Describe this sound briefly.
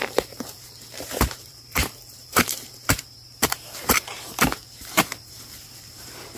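A digging tool chopping repeatedly into forest soil and roots to dig out a bamboo shoot.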